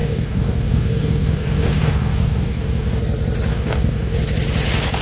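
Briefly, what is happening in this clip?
Pickup truck engine idling with a steady low hum, while dry palm fronds and debris are handled, giving occasional rustles, scrapes and knocks.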